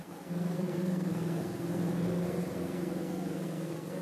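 Steady low mechanical hum, like a motor running, with one strong low tone and fainter higher tones above it.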